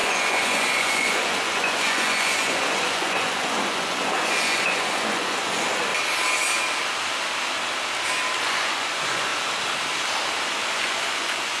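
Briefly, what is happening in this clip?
KT-250B horizontal flow-wrap packing machine running at a steady, continuous mechanical noise.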